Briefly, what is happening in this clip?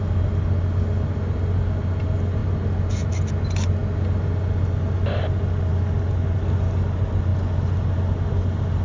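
Steady low machinery hum of the ship, unchanging throughout.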